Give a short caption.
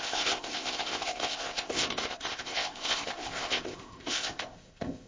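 A metal straightedge dragged back and forth across a dry sand-cement mortar bed to level it.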